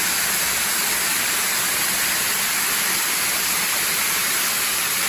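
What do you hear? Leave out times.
Waterfall pouring down a rock face.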